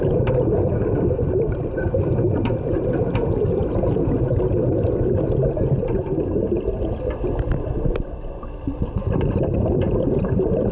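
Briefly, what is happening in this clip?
Underwater rush and gurgle of water with divers' exhaled regulator bubbles, heard from inside a shark cage. It runs on steadily.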